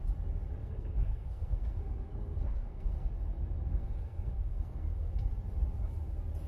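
Wolmi Sea Train tourist monorail car running along its elevated guideway, heard from inside the cabin as a steady low rumble.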